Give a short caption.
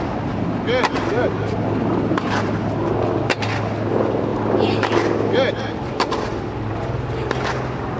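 Tennis ball being struck by racquets in a groundstroke rally inside an inflated tennis dome.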